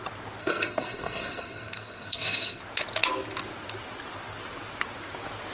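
A can of Kloud beer being opened: a sharp crack of the ring pull and a short hiss of escaping gas, followed about half a second later by two sharp metallic clicks.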